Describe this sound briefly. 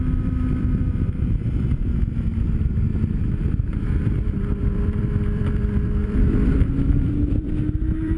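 Yamaha sport motorcycle's engine running at road speed under a heavy rush of wind over the microphone.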